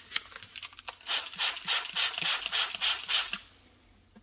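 Squeeze bottle squirting water onto a golf iron head in a quick run of short hissing spurts, about three to four a second, wetting the cleaned metal for a water break test of whether it is clean enough to plate.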